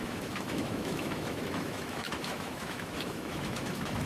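Steady rain falling, with many individual drops ticking close by; one sharper tick comes a little past halfway.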